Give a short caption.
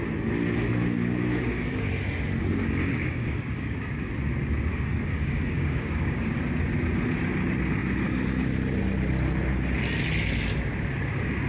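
City street traffic: engines of passing cars, jeepneys and motorcycles make a steady rumble.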